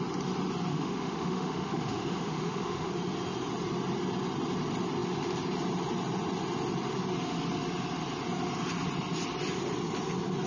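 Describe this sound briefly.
Hyundai Robex 215 tracked excavator's diesel engine running steadily under load.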